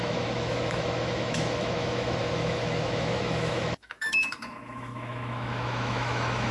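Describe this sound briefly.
Combination microwave-convection oven running with a steady fan hum.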